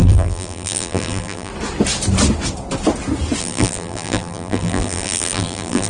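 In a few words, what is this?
door knocks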